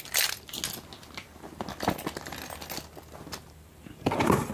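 Light handling noise: scattered small clicks and rustles, with a sharper knock about four and a half seconds in.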